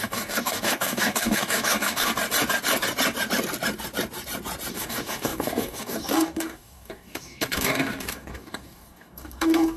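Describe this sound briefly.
Hacksaw cutting through plastic waste pipe in quick, even back-and-forth strokes, in three runs with short pauses between.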